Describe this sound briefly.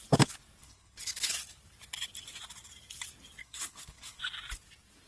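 Handling noise from the insert of a mini Zippo lighter as its cotton packing and wick are pulled out: irregular small knocks and clicks, a few sharper taps, with soft scraping and rustling between.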